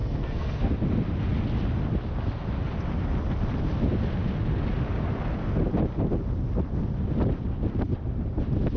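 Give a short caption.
Wind buffeting an action camera's microphone while skiing downhill at speed, a steady deep rumble.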